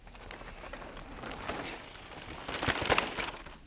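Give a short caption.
Mountain bikes passing on a dry dirt trail.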